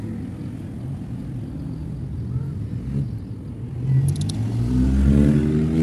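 A motor vehicle passing on the road over a low traffic rumble: its engine grows loud about four seconds in and fades just before the end.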